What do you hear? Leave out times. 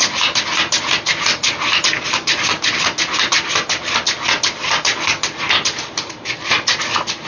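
A deck of tarot cards being shuffled by hand, a fast run of crisp card slaps and rustles.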